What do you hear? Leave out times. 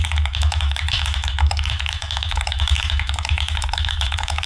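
Fast, continuous typing on a mechanical keyboard with Gateron Milky Yellow linear switches, an aluminium plate with plate foam and GMK keycaps.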